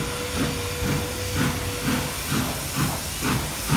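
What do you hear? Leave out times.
Steam locomotive pulling away.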